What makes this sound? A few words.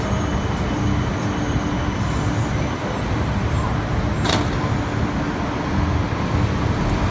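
streetcar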